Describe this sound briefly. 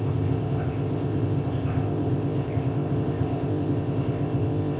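Aquarium filter pump running: a steady low hum with water trickling and splashing.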